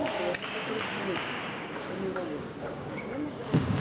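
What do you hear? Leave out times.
Table tennis balls clicking off rackets and bouncing on tables at uneven intervals.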